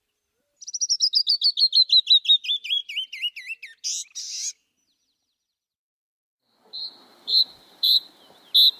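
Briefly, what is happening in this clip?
A songbird singing.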